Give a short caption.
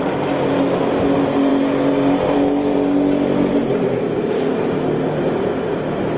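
A vehicle engine running steadily.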